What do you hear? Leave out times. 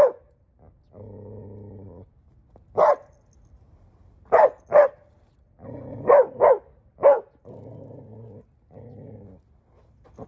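Adolescent Belgian Malinois barking repeatedly in quick runs of sharp barks, with low growling between some runs. This is the barking of a fearful young dog caught between wanting the bite pillow and wariness of the handler holding it.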